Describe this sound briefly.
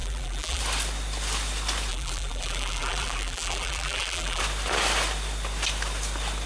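Machete chopping through leafy plant stems.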